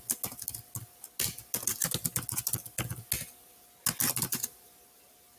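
Typing on a computer keyboard: a fast run of keystrokes for about three and a half seconds, then after a short pause a few more keystrokes.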